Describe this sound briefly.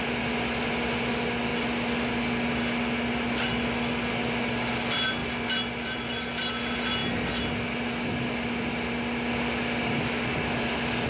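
Railroad track maintenance machine's engine and hydraulics running steadily with a constant hum, with a few short clinks from its workhead.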